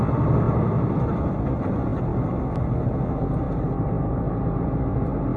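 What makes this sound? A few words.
car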